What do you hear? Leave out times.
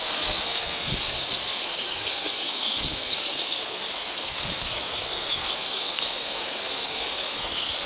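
Outdoor ambience: scattered short chirps of small birds over a steady hiss.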